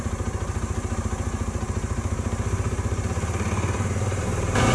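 Engine of a side-by-side utility vehicle idling with an even, fast low pulse. It builds slightly after about three seconds and then turns suddenly louder just before the end.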